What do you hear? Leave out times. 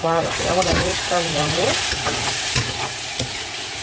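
Okra, tomato and onion sizzling in a frying pan while a metal spoon stirs them, scraping and clicking against the pan.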